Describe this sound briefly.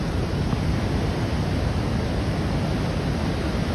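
River water pouring over a low weir and crashing through rocky falls.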